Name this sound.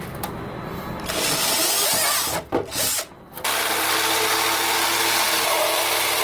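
jigsaw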